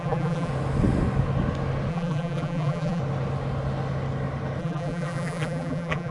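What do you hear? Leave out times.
A distant engine's steady low drone, fading slowly as it moves away.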